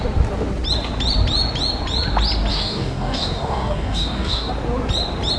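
Eurasian tree sparrow chirping: about a dozen short, high chirps in quick runs, with a short pause midway.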